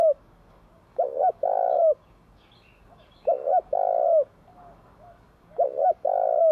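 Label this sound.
dove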